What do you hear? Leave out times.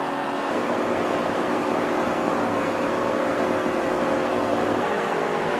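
Heat-powered stove fans spinning on hot sand, their small thermoelectric-driven motors running with a steady whir and a faint hum; the tone shifts slightly a few times.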